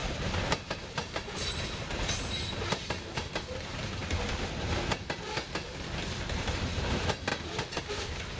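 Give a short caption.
Loaded covered hopper cars of a freight train rolling past close by, wheels clacking over the rail joints with a steady rumble.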